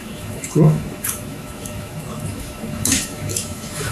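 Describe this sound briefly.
A person quietly chewing a mouthful of soft bread bun.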